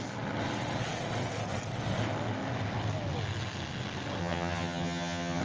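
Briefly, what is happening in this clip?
Engines of several full-size demolition derby cars running and revving together on the track, a steady din with some voices from the crowd mixed in.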